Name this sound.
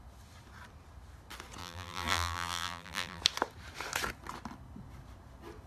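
packaging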